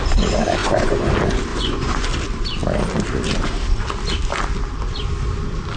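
A black-and-tan dog close to the microphone, holding a bone in its mouth, with a louder knock about half a second in. Short high chirps come and go above it.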